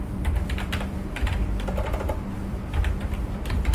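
Typing on a computer keyboard: quick, irregular keystrokes, over a low steady hum.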